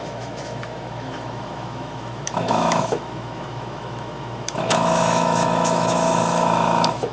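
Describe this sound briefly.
Hakko 470 desoldering station's vacuum pump buzzing in four bursts as the 802 desoldering gun's trigger is pulled to suck solder from a circuit-board pin.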